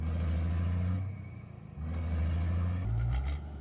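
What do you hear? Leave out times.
Motor vehicle engine running hard, its revs rising and falling repeatedly.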